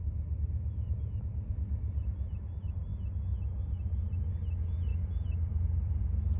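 Low, steady rumble of an approaching freight train's diesel locomotives, led by GE AC44CW units, growing louder toward the end. Birds chirp repeatedly over it.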